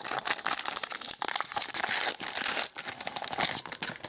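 Wrapper of a 2016 Donruss football card pack crinkling and tearing as it is opened by hand, fading out near the end.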